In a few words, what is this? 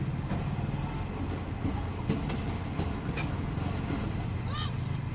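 truck engine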